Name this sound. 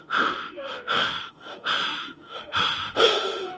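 breathing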